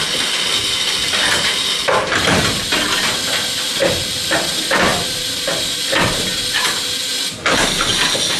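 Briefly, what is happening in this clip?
Irregular clanks and clicks of hands and tools at work in a 1927 Ford Model T's engine bay.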